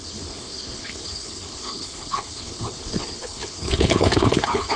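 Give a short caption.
A St. Bernard puppy and a larger black dog at play, with short dog vocal sounds now and then.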